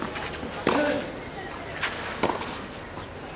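Tennis ball struck by rackets on a clay court: a serve, then a rally, heard as sharp single hits roughly a second apart.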